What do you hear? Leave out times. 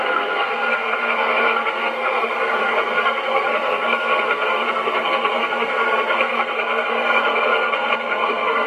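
Recorded sound of a British Rail Class 52 Western's twin Maybach diesel engines running steadily, played by a model locomotive's ESU LokSound XL sound decoder through a small speaker, so it lacks any deep bass.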